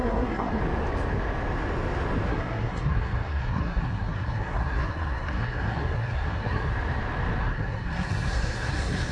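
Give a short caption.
Steady rumble of wind on the microphone of a moving bicycle, with city traffic noise beneath it.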